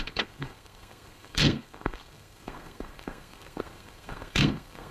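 Two heavy car-door slams about three seconds apart, with a few light clicks before the first.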